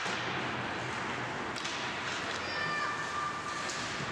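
Ice hockey game sound in a rink: a steady din of spectators' voices with a few sharp clacks of sticks and puck on the ice, and a sustained high-pitched tone from a little past halfway to the end.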